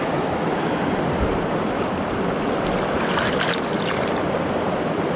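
Steady rush of a river's current flowing over rocks, with a few faint clicks a little past halfway.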